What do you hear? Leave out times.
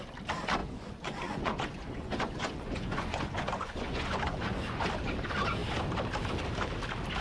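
Wind buffeting the microphone of a camera mounted on an A-Class catamaran, with water rushing past the hulls as the boat picks up speed.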